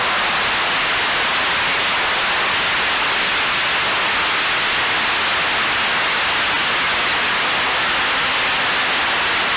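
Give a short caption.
Loud, steady hiss on the onboard camera of a Reptile Dragon 1200 FPV plane in flight.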